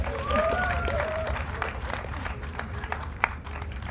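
Audience applauding, a spread of claps that thins out over the few seconds, with a faint voice under it early on.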